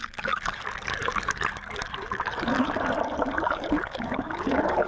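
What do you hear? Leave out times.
Lake water lapping and splashing against the hull of a wooden rowing boat, close to the microphone.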